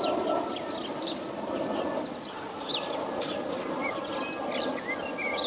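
Birds chirping in short calls here and there over a steady outdoor background noise.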